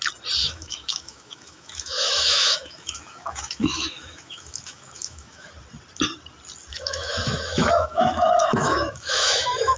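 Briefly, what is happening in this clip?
Close chewing and mouth clicks of someone eating rice and vegetables by hand, with chickens heard now and then.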